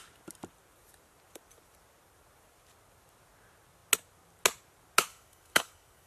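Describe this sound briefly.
Sharp knocks of a heavy full-tang fixed-blade bushcraft knife, the Survival Lilly APO-1, striking into a stick on a tree stump.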